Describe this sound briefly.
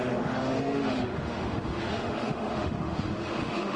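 Snowmobile engine running at high revs as it skims across open water, steady in level with a wavering pitch.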